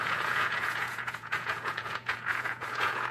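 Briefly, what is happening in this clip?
Raw shelled peanuts rattling and scraping across a parchment-lined metal baking sheet as a hand spreads them out, with many small clicks of nuts knocking together.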